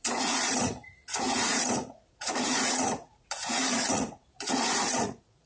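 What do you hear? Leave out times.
Steel kitchen-knife blade drawn again and again through the diamond rods of a Warthog V-Sharp Classic II sharpener set at 20 degrees, a rasping scrape on each pull.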